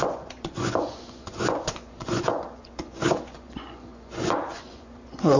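A dull chef's knife slicing an onion on a cutting board: slow, uneven strokes, about one a second, each ending in a knock on the board.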